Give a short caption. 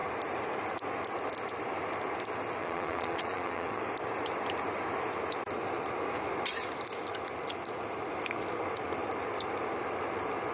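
Momos frying in hot oil in a steel kadai: a steady crackling sizzle.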